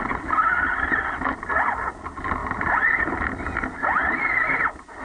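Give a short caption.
Electric motor and drivetrain of a Traxxas E-Revo RC monster truck running, its tyres churning through snow, with scattered knocks and bumps.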